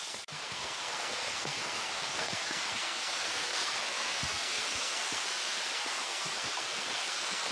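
Steady rush of falling water from a waterfall or stream in a rocky gorge, with a brief break just under half a second in.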